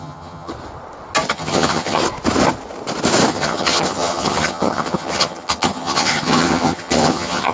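Footsteps crunching through snow, an irregular run of steps starting about a second in.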